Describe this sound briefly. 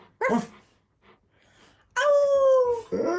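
Alaskan malamute howling: two short whines.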